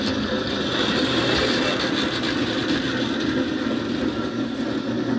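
Model train running along its track: a steady whir of the locomotive's small electric motor and the rumble of its wheels and wagons on the rails, loudest about a second in as it passes close by.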